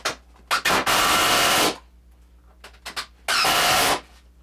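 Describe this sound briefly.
A power drill-driver runs in two short bursts while driving screws into wood.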